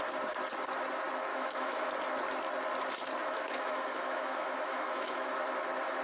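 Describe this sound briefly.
A sheet of paper being handled and folded by hand: scattered crisp crackles and taps.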